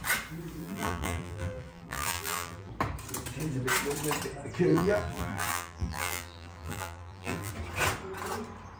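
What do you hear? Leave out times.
Bricks being laid by hand: irregular taps, clinks and scrapes of a trowel against brick and mortar.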